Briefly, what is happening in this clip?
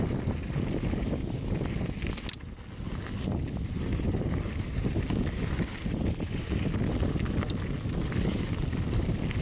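Wind buffeting the microphone of an action camera on a mountain bike descending fast, over a steady rumble of tyres on loose gravel and the bike rattling and knocking over rocks.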